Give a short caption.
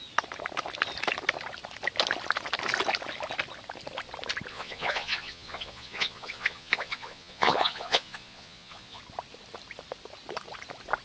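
A crowd of koi thrashing at the pond surface, making rapid small splashes and water crackles.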